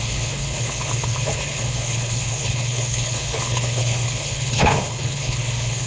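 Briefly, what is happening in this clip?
A raw ground-beef patty is set down and pressed into a nonstick frying pan on an electric coil stove.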